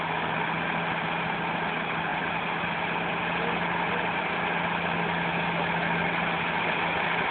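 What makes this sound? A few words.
bulldozer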